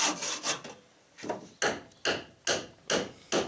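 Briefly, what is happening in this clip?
Handsaw cutting softwood strut timber by hand.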